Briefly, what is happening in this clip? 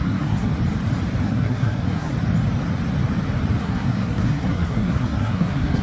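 Steady low rushing rumble of a waterfall, even and unbroken.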